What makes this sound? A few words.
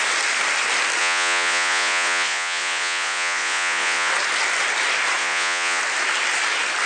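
applause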